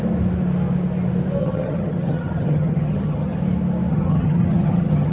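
Steady low hum over the background noise of an old sermon recording, with faint murmured voices about one and a half seconds in.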